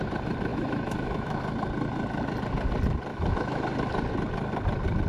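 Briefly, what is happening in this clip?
Small boat's motor running steadily with a constant whine, over a heavy, uneven rumble low down.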